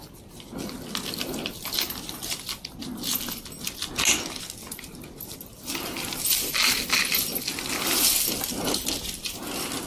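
Small metal jewelry pieces and chains clinking and jingling faintly as they are picked through and pulled apart, with scattered light clicks; the sharpest click comes about halfway through.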